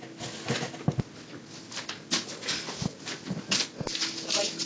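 A sheet of paper being handled and creased into a paper plane, giving irregular crisp rustles and sharp taps, with a faint steady hum behind.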